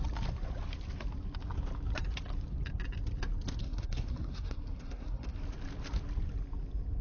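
Wind buffeting the microphone in a steady low rumble, with a quick run of sharp clicks and knocks of a freshly landed flathead and fishing gear on the shoreline rocks, thinning out near the end.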